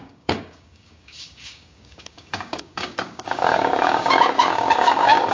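Two sharp clicks as the router table insert is seated, then from about halfway on a continuous rattling grind of a homemade wooden gear router lift being cranked to lower the router.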